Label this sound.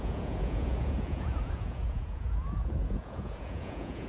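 ocean waves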